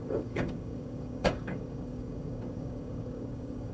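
Plastic clicks and knocks as the temporary printheads are worked loose and pulled out of an HP Latex 110 printer: four short sharp sounds in the first two seconds, the loudest about one and a half seconds in, over a steady low hum.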